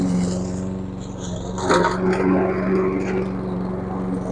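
YardMax 201cc walk-behind mower engine running steadily while the mower is pushed into thick brush. Sharp cracks and snaps of stems struck by the blade come at the start, about one and a half seconds in, and near the end.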